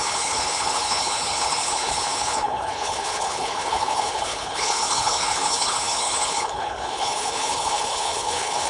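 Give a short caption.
Simulated diesel engine sound from a DIY Arduino sound module playing through the small speaker of a 1/16-scale WPL B36 Ural-4320 RC truck, with the whine of its electric drive.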